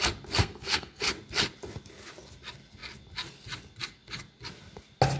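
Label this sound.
drill chuck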